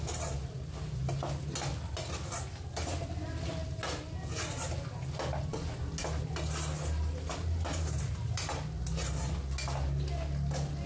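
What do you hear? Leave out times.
Mutton pieces and ground spices sizzling as they fry in hot oil in a kadai.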